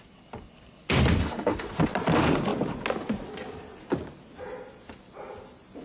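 A door slams shut about half a second in, followed by a second heavy thud and a few fainter knocks that die away.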